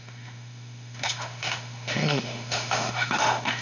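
Clicks and knocks of plastic connectors and a balance board being handled as a 6S LiPo balance lead is fitted to its socket, the loudest a pair of clicks near three and a half seconds, over a steady low hum.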